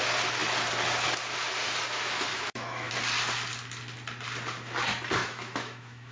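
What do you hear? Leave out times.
Dry food poured from a plastic bag into a storage container.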